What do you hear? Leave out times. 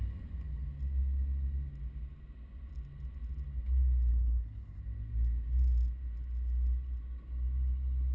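Land Rover Defender 110 engine pulling through soft sand dunes, heard from its bonnet with a heavy low rumble.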